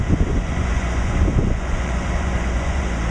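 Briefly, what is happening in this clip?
Parked fire engine idling with a steady low hum.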